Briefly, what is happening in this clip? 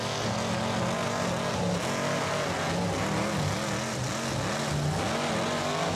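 Mega truck engines running hard.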